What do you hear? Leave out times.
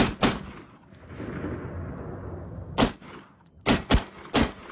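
M4-style semi-automatic rifle firing about ten single shots.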